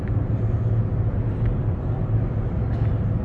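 Steady low hum and rumble of a large exhibition hall's background noise, with a few faint clicks.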